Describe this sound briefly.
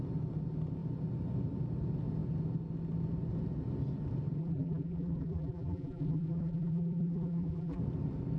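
Cabin noise of an MD-80 on its takeoff roll: the rear-mounted Pratt & Whitney JT8D turbofans at takeoff power give a steady loud rumble with a low drone and a thin high tone.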